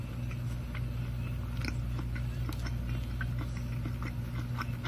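A person chewing a mouthful of veggie burger, with small irregular crunchy clicks, over a steady low hum.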